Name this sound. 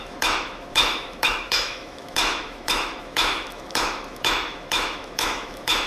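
hammer on anvil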